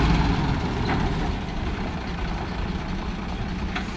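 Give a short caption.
Mercedes-Benz Atego 1523 truck's six-cylinder diesel engine running as the truck drives and manoeuvres, its note rising and falling.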